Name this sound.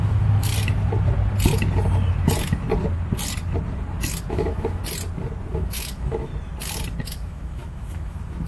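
ratchet wrench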